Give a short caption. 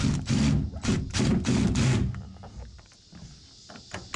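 Knocks and thuds from work on the truck's cab floor.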